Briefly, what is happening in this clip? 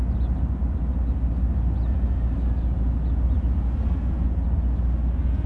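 Wind on the microphone: a steady, loud, low rumble in open country.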